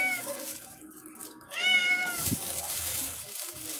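A cat meowing twice: a long call ending about half a second in, then a second call of about a second, about two seconds in.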